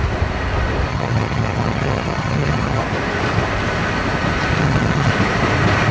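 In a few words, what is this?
steam locomotive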